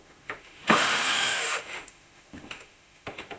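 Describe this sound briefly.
Cordless drill-driver backing screws out of the back of a 600 mm LED ceiling panel: five short bursts of the motor, each winding up and back down, with small clicks of handling between them.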